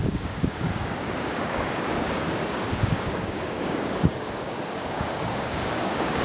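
Sea surf breaking against the rocky shore below, a steady wash of noise, with wind buffeting the microphone in occasional low thumps.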